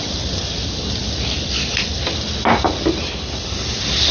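Butter and olive oil sizzling in a hot frying pan, the hiss growing louder near the end, with a few short sharp knocks of the pan being moved.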